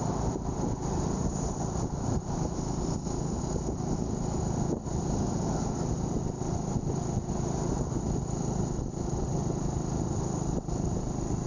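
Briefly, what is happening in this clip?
Honda Win 100's small single-cylinder four-stroke engine running steadily while the motorcycle is ridden, under a dense rumble of wind on the microphone.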